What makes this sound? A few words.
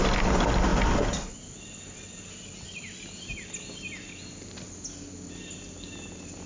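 woodland ambience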